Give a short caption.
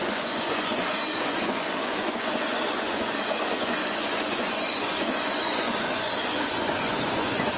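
Union Pacific intermodal freight train's double-stack container cars rolling past: a steady, loud rolling noise of steel wheels on rail.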